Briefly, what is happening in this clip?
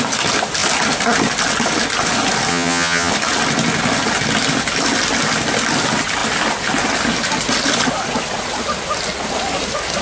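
Water trickling steadily, with small handling and footstep sounds.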